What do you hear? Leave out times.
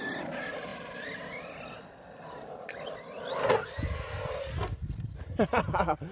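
Arrma Big Rock RC monster truck's electric motor whining as it drives, the pitch rising and falling as it speeds up and slows.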